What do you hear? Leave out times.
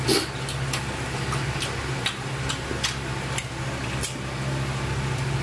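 Two people eating octopus adobo and rice by hand: wet chewing, lip smacks and sticky finger sounds, many short clicks scattered irregularly. A steady low hum runs underneath.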